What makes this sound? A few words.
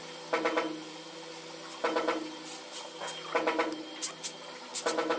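power drill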